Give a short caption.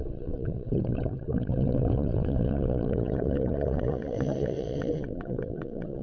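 Scuba diver breathing through a regulator underwater, heard through an underwater camera: a steady low rumble of water and bubble noise.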